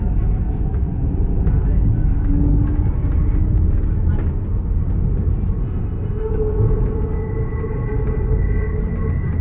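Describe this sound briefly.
Elevated metro train running, heard from inside the passenger car: a steady low rumble of the wheels on the rails.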